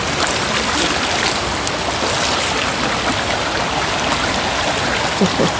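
Shallow creek running fast over rocks: a steady rushing of water, the flow raised by recent rain. A few faint clicks sound over it.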